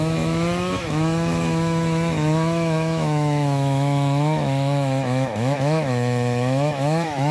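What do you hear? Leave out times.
Stihl MS381 two-stroke chainsaw cutting into a tree trunk, its engine pitch rising and falling under load.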